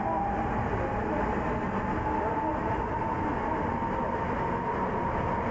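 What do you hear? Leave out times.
Running sound inside a Sapporo Municipal Subway 9000-series train on its rubber-tyred wheels, with a steady loud roar.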